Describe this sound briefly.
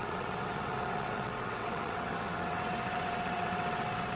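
Deutz-Fahr Agromaxx 45 tractor engine running steadily under load while pulling a nine-tine cultivator through dry soil, with a steady whine on top of the engine note.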